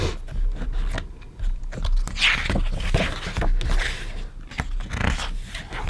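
Glossy photobook pages rustling and scraping under fingertips, with a page being turned near the end.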